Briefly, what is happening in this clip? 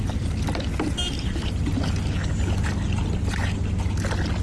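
Water poured from a large plastic bottle into a plastic tub, splashing and gurgling steadily.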